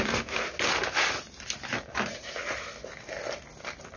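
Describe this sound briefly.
Rustling and crinkling of a black fabric softbox and its carrier bag being pulled apart and handled.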